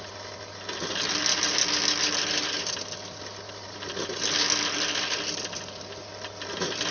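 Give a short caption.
Bench drill press running with a steady motor hum while its bit drills holes through a steel knife tang and wooden handle scales.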